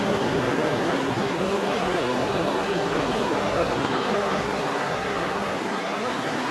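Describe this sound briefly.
Ocean surf on a sandy beach.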